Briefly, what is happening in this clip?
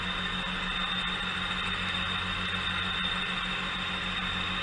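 Light helicopter in flight, heard from inside the cabin: a steady drone of engine and rotor with a rapid, even beat underneath and a constant high whine on top.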